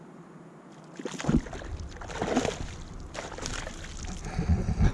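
A fish splashing and thrashing at the water surface beside a rowboat as it strikes at a topwater lure, in repeated splashes starting about one and a half seconds in, with a few low thuds near the end.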